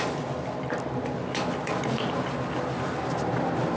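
A brief swish, then four light sharp clicks spread over the next couple of seconds, over a low steady hum.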